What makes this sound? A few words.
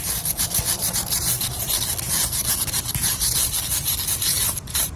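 footsteps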